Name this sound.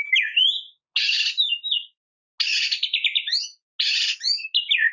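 songbird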